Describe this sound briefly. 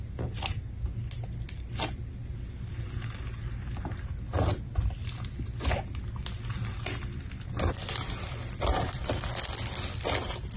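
Fingers squishing, stretching and poking thick slime in a plastic jar, giving irregular sticky pops, tearing sounds and crackles.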